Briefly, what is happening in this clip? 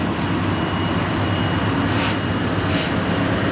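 Double-stack container freight train rolling past, its wheels running over the rails, with a faint high steady ring from the wheels.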